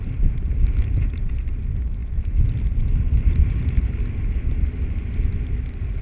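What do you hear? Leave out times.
Wind rumbling on the microphone during a fast ride down a powder run, over a steady hiss of snow under the rider's edges.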